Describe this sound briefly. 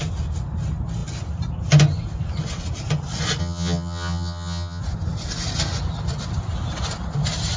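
Metal chimney pipe scraping and rubbing against the bricks and wet mortar of a brick firebox as it is worked into place.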